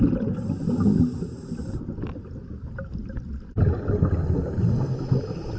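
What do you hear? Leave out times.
Scuba diver breathing through a regulator underwater: a hissing inhalation.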